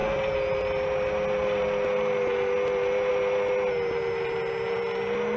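Long-range FPV quadcopter's motors and propellers whirring steadily in flight. Several close tones hold a steady hum, drifting slightly in pitch as the throttle changes.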